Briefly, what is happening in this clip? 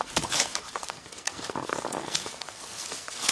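Footsteps crunching and shuffling through dry fallen leaves on the forest floor, with brush and clothing rustling: a dense, irregular crackle with louder crunches.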